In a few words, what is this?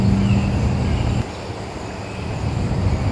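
hum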